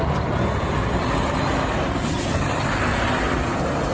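A car carrier truck driving past close by on a road, with steady engine and tyre noise amid traffic.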